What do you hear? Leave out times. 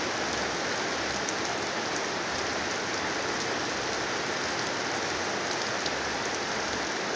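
Heavy rain falling steadily: a dense, even hiss of rain on the ground, with a few sharper drop ticks.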